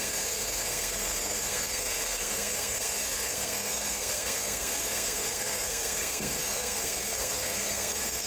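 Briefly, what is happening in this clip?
Kitchen faucet running steadily while a raw chicken breast is rinsed under it.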